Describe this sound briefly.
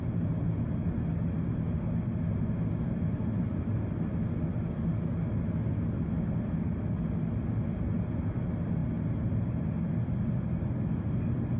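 Steady low rumble of an Airbus A380's engines heard inside the passenger cabin, with a hum of a few steady low tones under it.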